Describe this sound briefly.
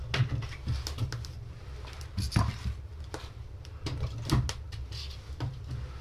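Split firewood being fed into the firebox of a burning wood-fired sauna stove: irregular knocks and clicks of logs against each other and the stove, over a low steady rumble.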